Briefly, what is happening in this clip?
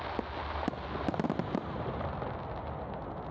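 Professional aerial fireworks display: shells bursting one after another with many sharp bangs over a continuous rumble.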